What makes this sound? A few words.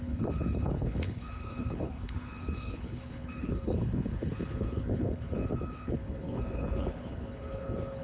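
reversing alarm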